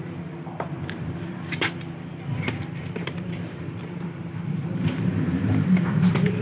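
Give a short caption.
A wooden spoon stirring boiled chickpeas in an aluminium pressure cooker pot, with scattered light knocks and scrapes against the pot.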